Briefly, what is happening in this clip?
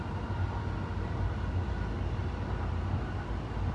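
Honolulu Skyline metro train running at steady speed, heard from inside the front of the car: a constant low rumble of the wheels on the track with a faint, even whine from the electric traction motors.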